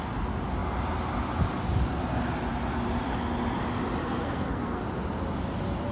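Steady road traffic noise: cars driving past on the road.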